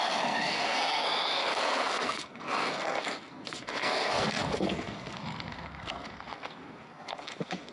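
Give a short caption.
Electric RC car driven hard in tight circles on asphalt.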